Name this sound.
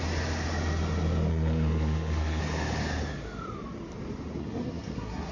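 diesel train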